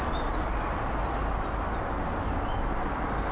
Głowackiego, Gorzów Wielkopolski, Polska - Old cementary.
Looking for ghosts on the old cementary.